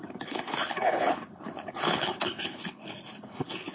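Cardboard box flap being worked open by hand against its sealing tape: sharp clicks and snaps of card, with the loudest scraping, rustling stretch about two seconds in.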